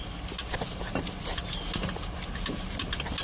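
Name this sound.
bolt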